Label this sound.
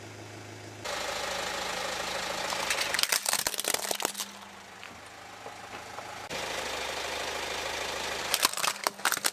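car crushing toys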